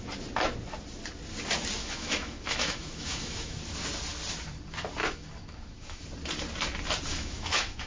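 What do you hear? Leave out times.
Thin plastic grocery bags rustling and crinkling as produce is pulled out and handled.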